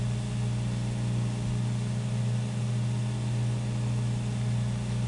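Steady low hum with a faint hiss, unchanging and with no other events.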